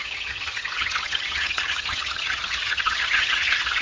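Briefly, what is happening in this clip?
Chapli kababs shallow-frying in hot oil in a pan: a steady sizzle that grows louder.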